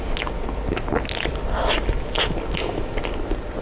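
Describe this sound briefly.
A person biting and chewing mouthfuls of mille crêpe cake, with irregular short, sharp mouth clicks throughout.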